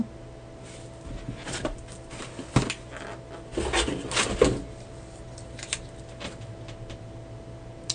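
Rustling and light knocking of a boxed item being handled and lifted out, a cluster of short sounds between about a half and four and a half seconds in.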